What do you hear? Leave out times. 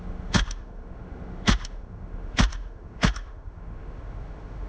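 VFC MP7 gas blowback airsoft gun, gas-fed through a Dominator D.G.I hose, firing single shots with the bolt cycling at uneven intervals.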